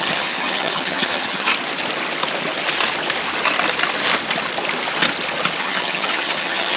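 Small woodland stream babbling steadily, with scattered rustles and clicks of camping gear being pulled from a bag; one sharp knock about five seconds in is the loudest sound.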